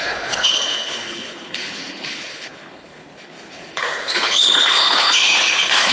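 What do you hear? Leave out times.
Table tennis rally: the ball clicking off the rackets and the table.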